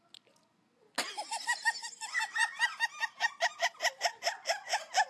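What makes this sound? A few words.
laughter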